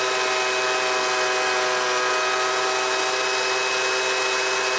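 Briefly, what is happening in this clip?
Homemade turbo stove, a turbocharger mounted on a wood-fired barrel stove, running: a loud, steady rush of air with a high, steady multi-tone whine.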